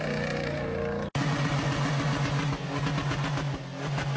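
Engine running at high revs as a white Toyota Land Cruiser ute spins its tyres on dirt, the pitch easing down slightly. About a second in, an abrupt cut gives way to a different engine running loudly and steadily with a fast, even pulsing in its exhaust note.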